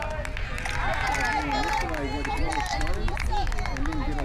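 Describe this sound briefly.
Several indistinct voices calling out across a youth soccer field, overlapping, with scattered short clicks and a steady low rumble beneath.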